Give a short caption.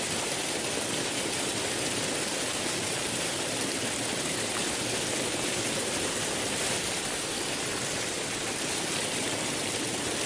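Flowing water rushing steadily, an even, unbroken hiss.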